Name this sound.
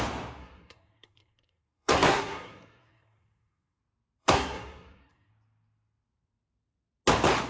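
pistol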